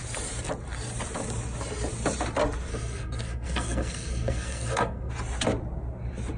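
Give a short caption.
Rubbing and scraping noises over a steady low hum.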